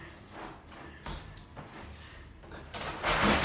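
A few faint knocks as a plastic laundry basket with a rider in it shifts at the edge of a stair. About two and a half seconds in comes a loud run of bumping and scraping as the basket slides down the flight of stairs.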